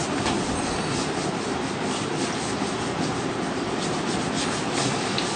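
Whiteboard being wiped clean by hand, a steady scratchy rubbing made up of repeated wiping strokes.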